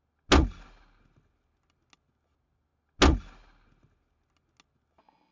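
Potato cannon firing twice: two sharp bangs about two and a half seconds apart, each dying away over about a second, with a faint crack following each about a second and a half later.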